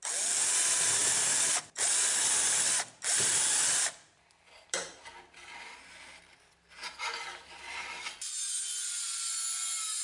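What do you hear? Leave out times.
Workshop tool sounds in separate cuts.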